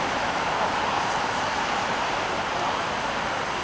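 Steady rain falling, a constant even hiss.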